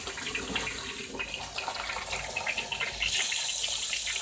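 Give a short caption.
Water from a garden hose pouring into a plastic bin, splashing on the water and over a submerged wire mesh cage.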